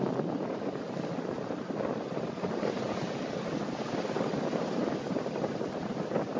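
Steady rushing of wind and water from a boat moving across choppy water, with wind buffeting the microphone.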